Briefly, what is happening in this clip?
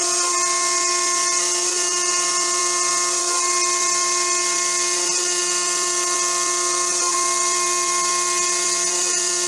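Spindle of a homemade CNC milling machine running with a steady high whine as a 4 mm HSS end mill cuts contours into a metal plate.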